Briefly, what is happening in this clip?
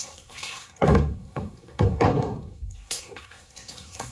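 Bath water splashing and sloshing in irregular bursts.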